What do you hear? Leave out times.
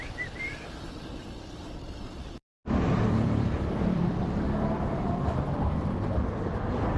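A BMX bike rolling along paved sidewalk, with street traffic making a steady rush of noise. After an abrupt cut, louder restaurant room noise with a low steady hum.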